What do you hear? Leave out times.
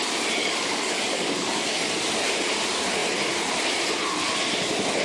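Southern Class 377 Electrostar electric multiple-unit train running past the platform.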